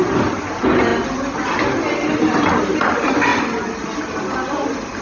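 Kitchen clatter of pots, pans and utensils, with a sharp knock about a second in and another about three seconds in, over background chatter.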